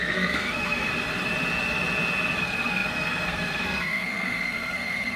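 Countertop food processor running, grinding raw squid and seasonings into a paste: a steady motor whine that steps up in pitch about half a second in and drops back about four seconds in.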